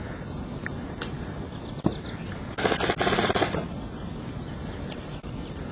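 Airsoft gun firing one rapid full-auto burst of about a second, some two and a half seconds in. It follows a few single sharp clicks, over a steady hiss.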